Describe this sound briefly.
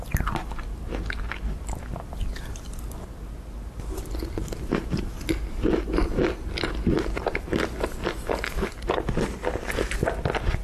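Close-miked eating of ice cream cake: soft bites and chewing with small crunches, and a metal fork cutting into the cake and scraping the board.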